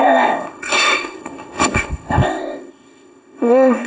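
Children's wordless voices, hums and squeals sliding up and down in pitch, with a clink of a fork on a plate. The sound cuts out completely for about half a second near the end before a held voiced tone.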